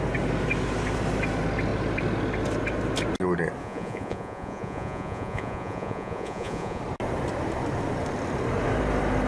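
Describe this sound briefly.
Road noise inside a moving car's cabin.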